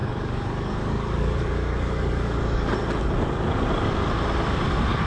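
A motorbike or scooter being ridden along a road: its small engine runs steadily under a heavy, low rumble of wind on the microphone.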